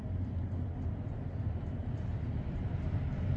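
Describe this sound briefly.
Steady low rumble of background noise, a continuous hum with faint ticks above it.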